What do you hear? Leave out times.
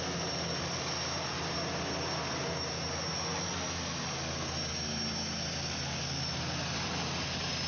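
Twin-engine turboprop jump plane running on the ground: a steady engine and propeller noise with a low hum and a steady high turbine whine.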